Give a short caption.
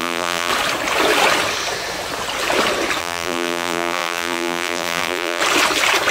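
Shallow stream running over stones, with irregular splashing from feet wading through the water.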